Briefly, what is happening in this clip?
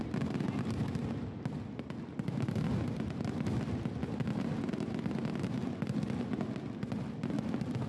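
Fireworks display overhead: a dense, continuous barrage of shell bursts and crackling, the booms running into one another with only brief lulls.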